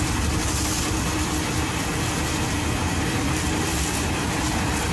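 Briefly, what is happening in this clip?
Steady hiss of oil sizzling in a large wok of frying batter, over a steady low rumble.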